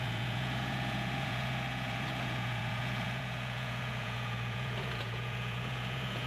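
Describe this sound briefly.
Doosan mini excavator's diesel engine running steadily as the machine digs.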